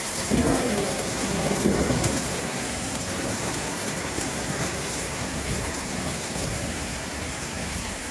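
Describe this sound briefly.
Heavy downpour falling on a paved street and parked cars as a dense, steady hiss.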